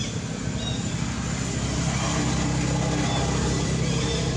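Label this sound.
vehicle engine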